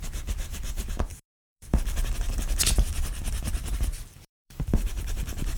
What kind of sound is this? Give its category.
Sound effects > Objects / House appliances